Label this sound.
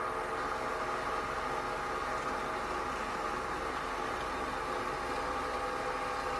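power tool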